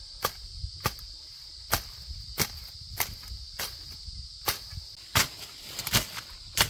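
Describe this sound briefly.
Steady high-pitched insect chorus.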